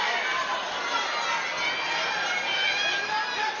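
Arena crowd murmur: a steady hum of many indistinct voices, with scattered faint shouts.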